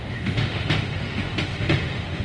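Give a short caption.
Freight train wagons rolling past, with steady rumbling and continuous clickety-clack of wheels over the rail joints.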